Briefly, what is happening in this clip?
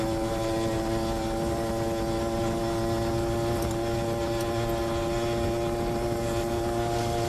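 Brushcutter engine driving a bicycle's rear tyre by friction, held at full throttle.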